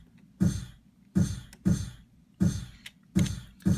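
Kick drum sample sliced from recorded audio, played back by the ER-301 sound computer's sample player and retriggered by gates: about seven short thuds at roughly one and a half a second, each with a brief hiss on top.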